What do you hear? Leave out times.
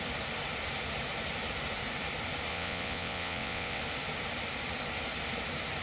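Small waterfall cascading over rocks: a steady, unbroken rushing of water with a low rumble beneath it.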